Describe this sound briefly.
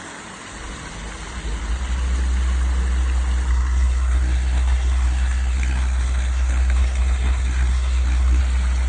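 Fountain jet splashing steadily into a tiled pool.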